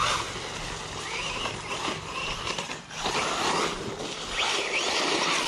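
Bezgar HM124 brushless RC car driven in short bursts over dirt and gravel, its motor whine sliding up and down in pitch with each change of throttle.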